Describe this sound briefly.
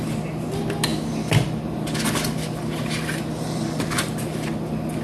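Vegetables being handled in a plastic colander: scattered light knocks and rubbing as stalks and carrots are moved.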